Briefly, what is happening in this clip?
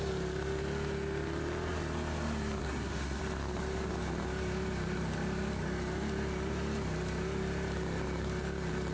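Can-Am ATV engine running as it is ridden off-road, its pitch rising and falling with the throttle.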